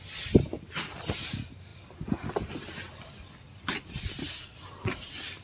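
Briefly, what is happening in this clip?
Dry straw bedding rustling and crackling in irregular bursts as hands dig through it.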